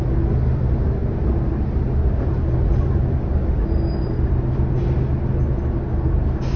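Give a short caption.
Scania K280UD double-decker bus heard from the lower deck while driving: a steady low engine drone with a whine that rises and falls as the bus speeds up and slows.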